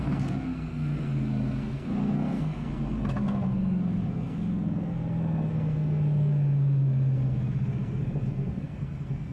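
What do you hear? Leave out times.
Mercedes-Benz C63 AMG Black Series' 6.2-litre naturally aspirated V8 exhaust revving and accelerating in repeated bursts, its pitch climbing and dropping again and again.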